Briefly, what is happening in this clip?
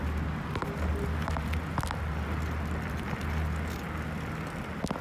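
Bicycle rolling over concrete pavement.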